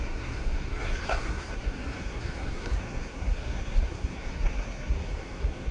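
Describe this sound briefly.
Wind buffeting the microphone over the hiss of shallow surf washing across wet sand, with a few brief splashes.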